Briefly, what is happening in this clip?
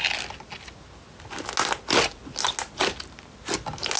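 Slime being kneaded and squeezed by hand, giving sticky clicks and pops.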